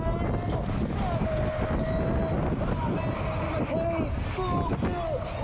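Wind buffeting a helmet-mounted camera's microphone as a BMX bike races along the dirt track, a steady rumbling rush. Through it, a race announcer's voice comes over the public-address system.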